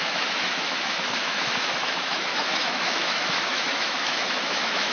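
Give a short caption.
Steady rushing of a muddy river in flood.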